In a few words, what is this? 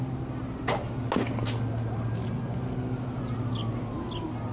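baseball bat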